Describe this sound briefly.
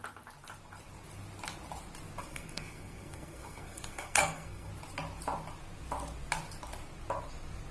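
Metal spoon scraping and clinking against a glass bowl while stirring a thick, wet batter into a paste.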